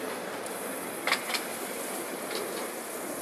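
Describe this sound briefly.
Tram running along the track, heard from its open upper deck.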